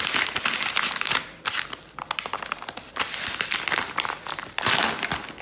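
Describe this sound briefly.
A padded paper mailer envelope being handled and torn open, its paper crinkling and rustling in irregular bursts.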